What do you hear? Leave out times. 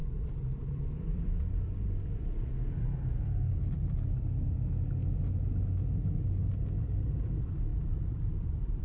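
A vehicle driving, with a continuous engine and road rumble.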